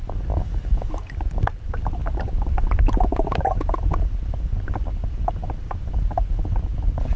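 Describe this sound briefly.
Muffled underwater sound picked up by a submerged camera.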